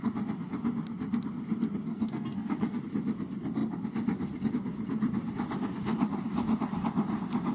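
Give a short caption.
Southern Railway Q class 0-6-0 steam locomotive No. 30541 working a train, a steady rumble of exhaust and running gear that grows louder as it draws near.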